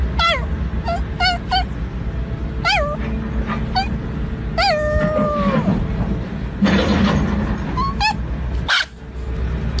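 Small dog giving a series of short high-pitched whines and yelps. Two of them are drawn out and fall in pitch, and a louder, sharper yelp comes near the end.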